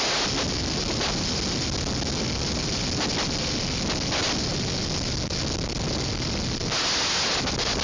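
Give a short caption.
Wind rushing over the microphone of a 2005 BMW F650CS motorcycle at steady highway speed.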